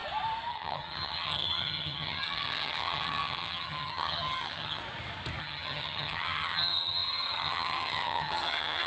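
Indoor volleyball rally in a large, echoing gym: sharp ball contacts and players' shouted calls over crowd chatter. Several short high-pitched squeaks come in the middle and near the end.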